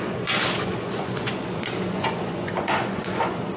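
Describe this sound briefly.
Handling noise: a few light clicks and taps as the model locomotive and a wooden pointer are moved and the model is turned over on its foam cradle.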